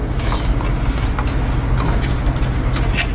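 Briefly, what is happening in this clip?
Garage room tone: a steady low hum with scattered small clicks and knocks of objects being handled.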